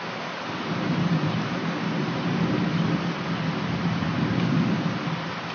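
Torrential typhoon rain pouring steadily, with a long rumble of distant thunder that swells about a second in and dies away near the end.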